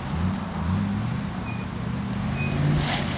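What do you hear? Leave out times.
Toyota Hilux Surf 4x4's engine running under load as it crawls through slippery clay.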